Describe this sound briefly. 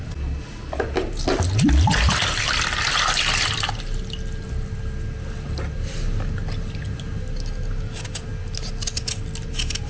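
Small kitchen knife scraping and cutting the peel from a raw potato, with scattered light ticks of the blade.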